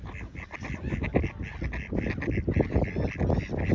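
Mallard ducks quacking in a quick run of short calls.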